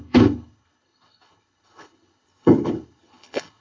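Wooden knocks of a two-by-four offcut tapping a drip-tape connector down into its rubber seal in a PVC pipe. Two quick knocks come at the start, then one more just before two and a half seconds in.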